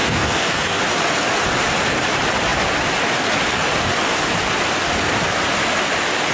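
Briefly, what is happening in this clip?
Heavy thunderstorm rain driven by strong wind, a steady dense rushing noise.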